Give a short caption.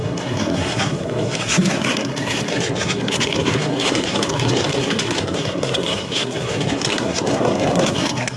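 A rabbit eating dry leaves: crisp crackling and rustling with many small crunching clicks.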